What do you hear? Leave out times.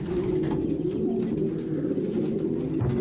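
Racing pigeon cocks cooing continuously in their nest boxes, many calls overlapping, stirred up by being shown their hens. A couple of short thumps sound among the coos.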